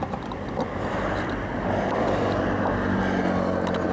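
A few sharp clicks as a key unlocks and lifts off a motorcycle's fuel tank cap, over the steady hum of a running vehicle engine that grows louder about a second in.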